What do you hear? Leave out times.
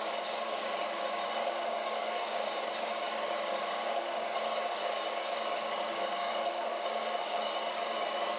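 Radio-controlled Volvo L250G wheel loader model running with a steady mechanical whir from its motors.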